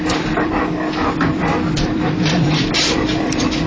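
A dog chewing and gnawing at something on the floor: irregular clicks and crunches, a few a second, the loudest about three seconds in.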